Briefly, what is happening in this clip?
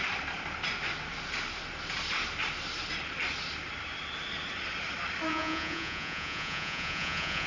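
Railway platform beside a standing passenger train.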